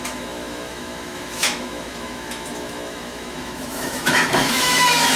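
A couple of sharp knocks of a knife on a cutting board. Then, about four seconds in, a stainless-steel centrifugal juicer's motor starts up and runs with a steady, high whirring hum.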